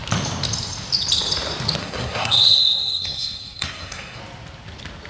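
Dodgeball play on a wooden gym floor: sneakers squeaking in short high squeaks, the loudest near the middle, and balls thudding, with players' voices calling out.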